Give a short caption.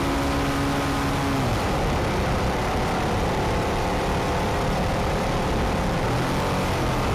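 Propeller engine of an RC model clipped-wing Cub, very loud right beside a camera on its landing gear. It runs high.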